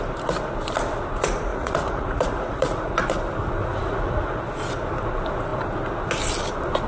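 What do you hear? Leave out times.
Metal spoon beating raw eggs in a steel bowl: rapid, continuous clicking of the spoon against the steel.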